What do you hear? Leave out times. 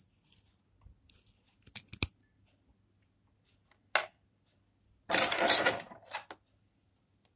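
Handling noises as an aloe vera leaf and kitchen things are moved about by a plate.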